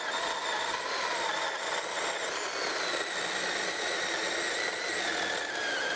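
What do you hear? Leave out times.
KM Grand LR-C120 10-inch cordless chainsaw running under load, its chain cutting steadily through a dense log.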